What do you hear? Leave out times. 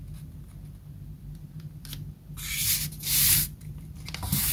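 A sheet of paper being folded and creased by hand.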